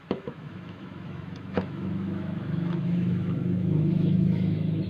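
Two sharp clicks as a mains plug is pushed into a power strip and handled, then a low steady drone that swells over about three seconds and stops abruptly just before the end.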